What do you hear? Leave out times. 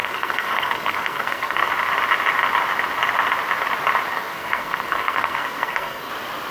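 High-voltage arc on an electricity pylon crackling and buzzing continuously, full of sharp snapping clicks.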